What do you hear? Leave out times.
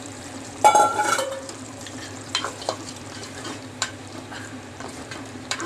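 Chicken pieces sizzling as they fry in a spiced onion-tomato masala in a pot, stirred with a spoon that scrapes and taps against the pot.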